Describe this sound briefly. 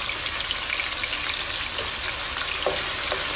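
Chicken thigh pieces sizzling in hot vegetable oil in a pan on high heat: a steady frying hiss with small pops and spits.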